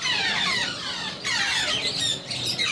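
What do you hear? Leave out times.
African grey parrot chicks squawking repeatedly while being hand-fed formula by syringe: a run of short, downward-sliding begging calls, one after another.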